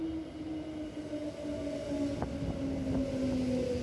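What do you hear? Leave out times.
Four-car Transperth A-series electric multiple unit pulling into the platform, its traction motors whining in tones that fall steadily in pitch as it brakes.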